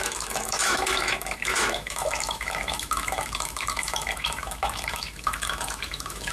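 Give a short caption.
Tea-coloured water draining from a cloth bag of pasteurized straw into a stainless steel stockpot, splashing and dripping.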